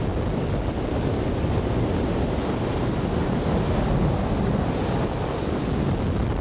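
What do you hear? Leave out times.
Steady rushing wind and road noise heard from inside a moving car, with wind buffeting the microphone.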